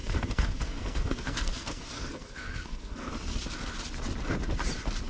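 Mountain bike rolling over a rough dirt trail: tyres on dirt and roots, with the bike rattling and clicking over bumps above a steady low rumble.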